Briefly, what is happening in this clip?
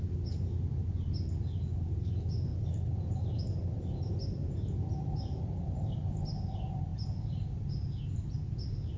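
Small birds chirping repeatedly.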